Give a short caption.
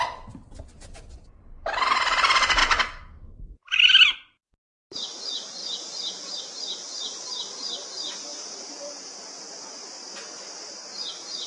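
Horses galloping.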